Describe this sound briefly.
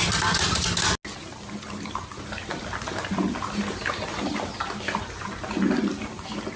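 Dogs splashing and lapping water from a stainless steel bowl, with rapid wet laps and metallic clinks that grow busier and louder until they stop abruptly. A much quieter stretch follows with faint low sounds from puppies wrestling.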